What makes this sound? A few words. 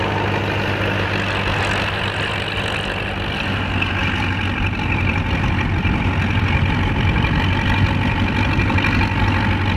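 tractor engine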